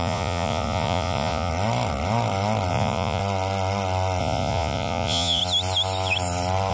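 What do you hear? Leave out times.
Gas chainsaw running steadily at speed while logs are cut.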